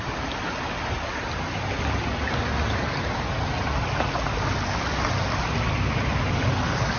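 Small forest creek running steadily over rocks, faint, with a low rumble of wind on the microphone.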